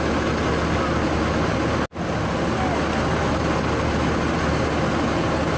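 Mercedes-Benz OH 1526 bus's diesel engine idling, a steady low hum under the chatter of a crowd. The sound drops out for an instant about one and a half seconds in.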